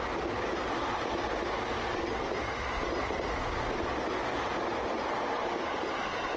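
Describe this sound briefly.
Sotetsu 10000 series electric commuter train running past close by, a loud, steady rumble of wheels on rails with a faint whine on top.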